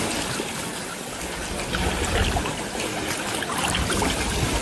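Shallow sea water lapping, with scattered small splashes and low rumbles of wind on the microphone about two seconds in and again near the end.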